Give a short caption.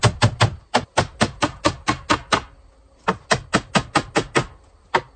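Hammer blows nailing peeled wooden crosspieces onto pole rafters.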